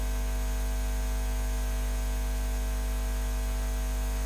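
Steady electrical mains hum with background hiss from the microphone and recording chain, unchanging throughout.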